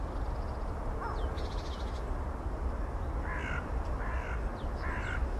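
Three crow caws, a little over half a second apart, a little past halfway, over a steady low outdoor rumble. About one and a half seconds in, a small bird gives a short high trill.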